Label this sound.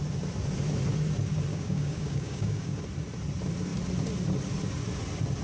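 wind noise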